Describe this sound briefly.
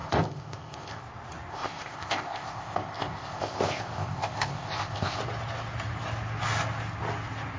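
Metal floor-jack handle sections and their cardboard packaging being handled.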